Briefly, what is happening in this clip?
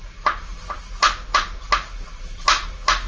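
Sharp clicking from a part being worked by hand inside a side opening of a Volvo D67C diesel engine block.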